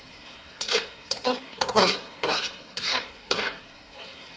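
Metal spoon stirring chicken karahi curry in a large metal karahi, scraping against the pan about two or three times a second, starting about a second in.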